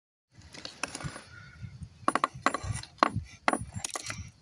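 An old hammer's iron head knocking and scraping on a concrete slab. It starts about half a second in as a string of sharp clinks and knocks, several a second, with light scraping between them.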